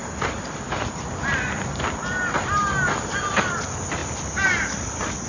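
Footsteps on a dirt forest trail, about two a second, over a steady high-pitched insect drone, with about six short arched bird calls scattered through.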